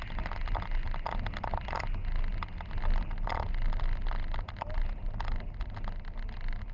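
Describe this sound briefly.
Car driving on an unpaved dirt road: a steady low rumble of engine and tyres, with frequent irregular clicks and knocks from the rough surface.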